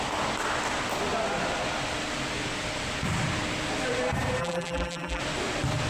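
A volleyball struck twice in a rally, with two sharp slaps about a second apart, the second one louder. The hits echo in a large gym, over the voices of players.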